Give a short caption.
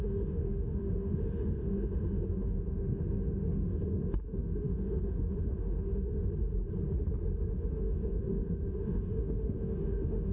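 Steady low wind rumble buffeting the microphone of a bicycle-mounted 360 camera while riding, mixed with the bike's rolling noise.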